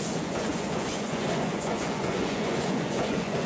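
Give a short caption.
Sotetsu electric commuter train approaching on a curve and passing close by, its wheels clattering rapidly over the rail joints.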